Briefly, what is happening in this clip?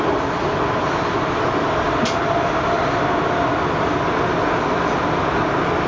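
Prague metro line C train pulling away from a station and picking up speed into the tunnel, heard from inside the car: steady wheel and track rumble with a motor whine that rises slowly in pitch.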